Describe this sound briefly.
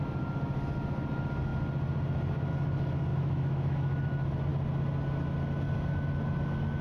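Kantō Railway Jōsō Line diesel railcar running, heard from inside the passenger cabin.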